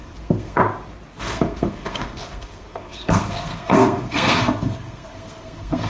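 Wooden pieces knocking and scraping against a wooden workbench as they are handled and set down: a string of sharp knocks with short scrapes between them, the loudest knock about three and a half seconds in.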